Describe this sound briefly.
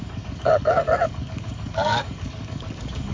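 Domestic geese honking.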